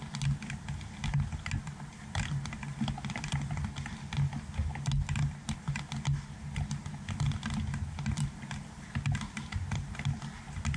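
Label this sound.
raindrops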